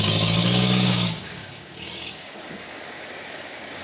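Cargo truck's engine running hard as the truck drives through a shallow rocky river, dropping away about a second in. The steady rushing of the river over stones is left.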